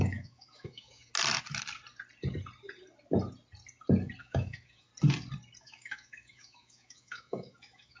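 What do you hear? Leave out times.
Scattered light taps, clicks and handling noises of cucumber slices and wooden sticks on a plastic cutting board.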